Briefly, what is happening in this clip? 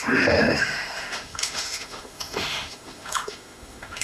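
Close-up mouth sounds of eating yakisoba noodles: soft chewing with small wet clicks.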